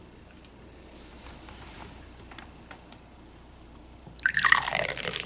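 Carbonated soda poured from a can into a small glass, starting suddenly about four and a half seconds in with a splashing pour that falls in pitch and settles into fizzing foam. Before that only a few faint taps.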